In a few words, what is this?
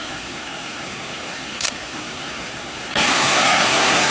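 waterfall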